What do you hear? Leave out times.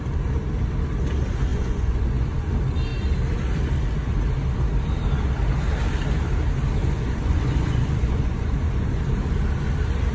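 Steady cabin noise of a small car driving slowly through heavy rain: a constant low rumble of engine and tyres on a wet, flooded road, with a hiss of rain and spray over it.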